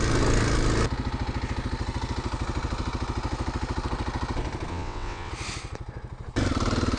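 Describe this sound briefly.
Dual-sport motorcycle engine running under way.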